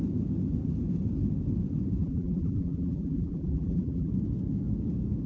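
Cabin noise of a Boeing 737-800 taking off: the CFM56-7B jet engines at takeoff thrust make a steady low rumble as the airliner leaves the runway and climbs.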